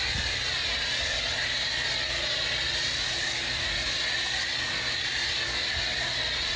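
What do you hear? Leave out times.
Portable electric pressure washer running and spraying through a foam cannon: a steady motor hum under the hiss of the spray.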